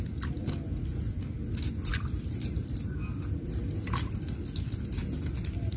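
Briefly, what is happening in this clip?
Irregular small clicks and crackles as a cast net is handled on dry mud with live fish flapping inside it, over a steady low rumble.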